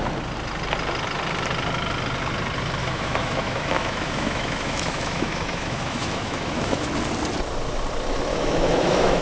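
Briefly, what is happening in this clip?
Toyota Fortuner's 2.8-litre turbo-diesel engine running as the SUV drives a rough dirt track in four-wheel-drive high range, heard from outside the vehicle.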